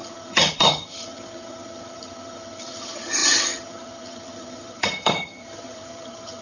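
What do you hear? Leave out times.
Mallet blows on a leather stamping tool, tooling a pattern into veg-tan leather. The taps are sharp and come mostly in quick pairs.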